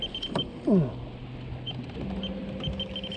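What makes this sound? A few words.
trolling motor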